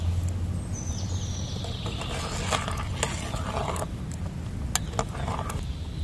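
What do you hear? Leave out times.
Rice cooking in a pot of steaming water over a wood fire while being stirred with a wooden spoon.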